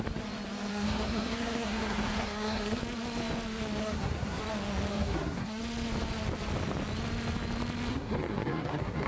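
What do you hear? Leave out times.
3DR Iris+ quadcopter's electric motors and propellers buzzing close up as the drone descends, with wind noise on the microphone.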